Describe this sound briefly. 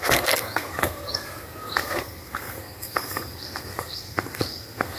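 Footsteps on a concrete footpath, irregular.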